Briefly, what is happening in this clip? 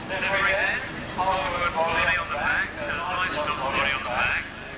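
A heavy vintage lorry runs as it drives slowly past, with indistinct voices.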